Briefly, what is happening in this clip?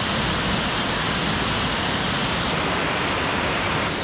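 Crabtree Falls waterfall rushing, a loud steady roar of falling water.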